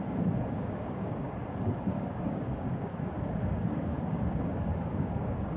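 Steady, even rumbling background noise with no distinct events; no bird call is heard.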